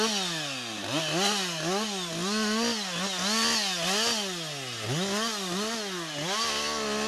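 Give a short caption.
Husqvarna 560 XP two-stroke chainsaw engine, blipped up and down over and over.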